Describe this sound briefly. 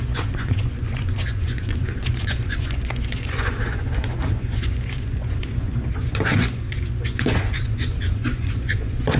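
Two Shih Tzu puppies play-fighting, scuffling and pawing on puppy pads and a fleece bed: scattered light taps and knocks.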